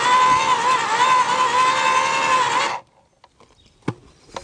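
AEG 36 V (twin 18 V battery) post hole borer's electric motor and gearbox whining as the auger bores into heavy clay, the pitch dipping now and then as it struggles a little under the load. The whine stops suddenly about three seconds in, followed by a few light knocks.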